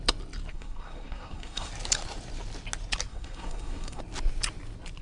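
Close-up eating sounds: chewing, with many short sharp clicks and scrapes of a fork against a plastic food container.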